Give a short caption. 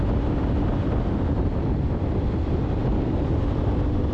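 Motorcycle engine running at road speed with wind rushing over the microphone, the engine note rising and falling with the throttle.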